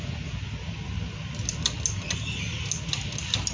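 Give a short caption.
Armitage II ceiling fan running, a steady low hum, with scattered light irregular clicks over it.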